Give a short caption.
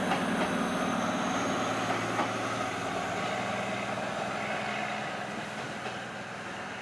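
Prambanan Ekspres diesel multiple unit passing close by: a steady engine drone under wheels clicking over the rail joints.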